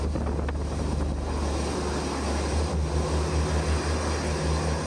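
Turbofan engines of a C-5 Galaxy running as the aircraft taxis on the runway: a steady deep rumble under a broad jet roar.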